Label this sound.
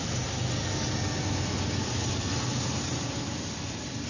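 freight train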